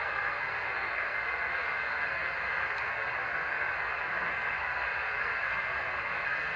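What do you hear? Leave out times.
Avro Vulcan's Rolls-Royce Olympus turbojets running steadily during a ground engine run: an even jet roar with a faint high whine held at one pitch.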